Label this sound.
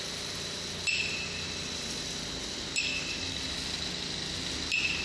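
hammer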